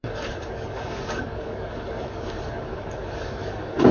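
Steady workshop background noise with a faint hum, cutting in suddenly a moment in, with a few faint light handling sounds.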